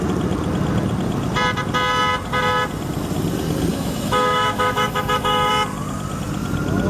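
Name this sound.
motorcycle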